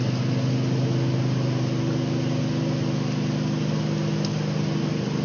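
Riding lawn mower engine running steadily, a low even hum over a constant hiss.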